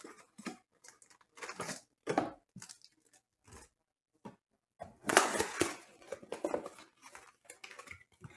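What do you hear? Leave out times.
A cardboard trading-card blaster box being slit open with a box cutter and unpacked by hand: irregular rustling, scraping and tearing of cardboard and plastic wrap.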